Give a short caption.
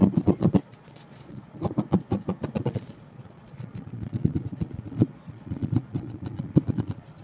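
Fabric scissors cutting through folded eyelet lace, snip after snip in quick runs of short cuts, with brief pauses between the runs as the cloth is repositioned.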